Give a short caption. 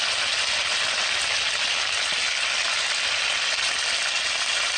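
Fish frying in hot oil in a pan, a steady, even sizzle.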